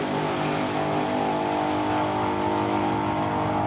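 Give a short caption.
Drag car running at full throttle as it accelerates away down the quarter-mile strip after its launch.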